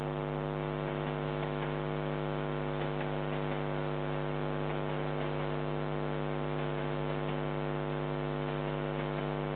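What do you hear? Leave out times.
Steady electrical mains hum with many evenly spaced overtones, the buzz of a security camera's audio line; it does not change and masks any sound from outside.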